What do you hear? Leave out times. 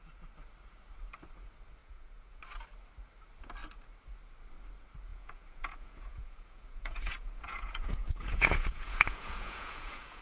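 Whitewater kayak seal-launching off a rock ledge: a few knocks as the hull is pushed along the rock.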